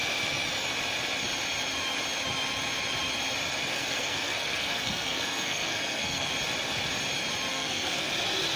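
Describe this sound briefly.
March magnetic drill's 1400-watt motor running at low speed under load as a 38 mm annular cutter bores into 28 mm steel plate. A steady motor whine over the grinding of the cut.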